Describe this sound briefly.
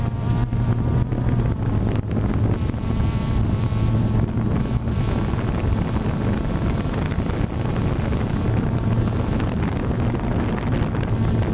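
FPV drone's electric motors and propellers running, heard from the onboard camera. A steady low hum lies under a whine whose pitch drifts up and down with throttle, and wind buffets the microphone throughout.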